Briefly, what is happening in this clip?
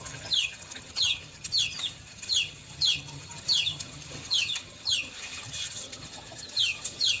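Chickens peeping.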